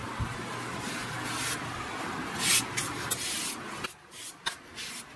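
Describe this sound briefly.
A hand rubbing over the stained wooden top of a step stool, with scattered light knocks and clicks.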